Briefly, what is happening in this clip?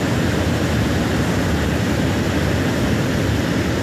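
Steady low roar of big ocean surf breaking over rocks, with no single crash standing out.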